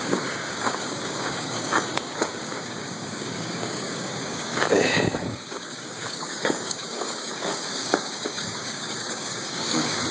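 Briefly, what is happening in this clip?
Hail and rain coming down steadily, a constant hiss with individual hailstones clicking sharply as they strike.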